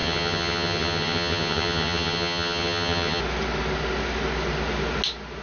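Steady background hum, then about five seconds in a single sharp snap of the Victorinox Harvester X's woodsaw blade closing against its backspring.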